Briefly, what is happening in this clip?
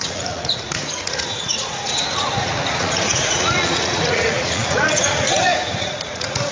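Indoor volleyball rally in a large echoing hall: sharp ball contacts and sneaker squeaks on the court over a steady din of players' and spectators' voices.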